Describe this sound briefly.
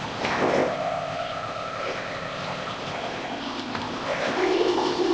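Speedboat engines running at speed, their engine notes held at several pitches and shifting as the boats pass, over the rush of water and spray from the hulls.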